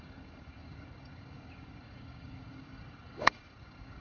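A golf iron strikes the ball once: a single sharp click about three and a half seconds in, over a low steady hum.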